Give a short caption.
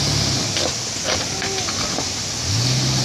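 Toyota SUV engine revving up in two swells as it crawls over a rocky riverbed track, with stones knocking and crunching under the tyres.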